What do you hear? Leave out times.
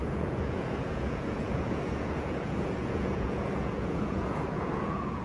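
Korail 341000-series electric train pulling out of an underground platform behind screen doors.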